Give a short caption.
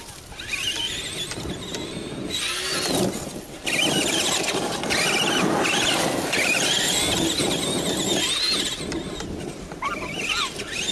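Traxxas Summit RC truck's electric motor and gearbox whining, the pitch rising and falling with the throttle in several bursts as it drives over sand, with quieter lulls between.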